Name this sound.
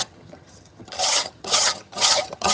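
sandpaper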